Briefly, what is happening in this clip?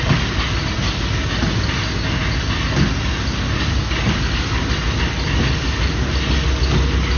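Steady low drone of a ship's machinery heard inside a cabin-like room, with a few faint, irregular light knocks over it.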